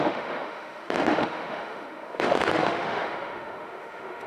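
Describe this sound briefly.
Aerial firework shells bursting: a string of sharp bangs, each trailing off in an echo.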